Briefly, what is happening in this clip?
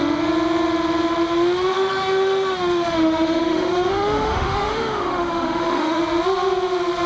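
Walkera F210 racing quadcopter's brushless motors and propellers whining, the pitch rising and falling with the throttle.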